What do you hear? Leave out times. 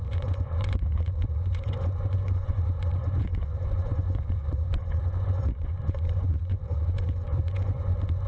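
Wind buffeting the microphone of a camera on a moving road bike, mixed with tyre and road rumble. It is a heavy, steady low rumble with frequent small clicks and rattles from the road surface.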